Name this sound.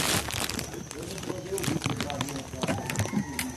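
rustling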